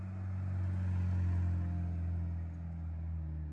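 A car's engine close by, running at a steady low-revving note as the car rolls along the pit lane, its pitch dipping slightly near the end.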